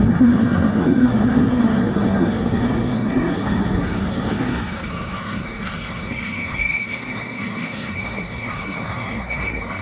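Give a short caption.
EP07 electric locomotive and its passenger coaches rolling past close by: a loud, steady rumble of wheels on rail, loudest as the locomotive goes by, with a high, steady squeal from the running gear ringing through as the coaches follow.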